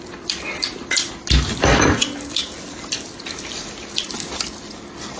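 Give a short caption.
Close-up eating sounds: braised pig's head meat torn by gloved hands, bitten and chewed, with many small wet clicks and smacks.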